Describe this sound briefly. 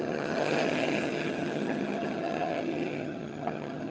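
Double-stack intermodal container cars of a freight train rolling past at close range: a continuous rumble and wheel noise on the rails, with steady ringing tones running under it.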